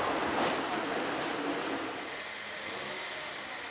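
A vehicle passing close by on the street, a rushing noise that fades away after about two seconds.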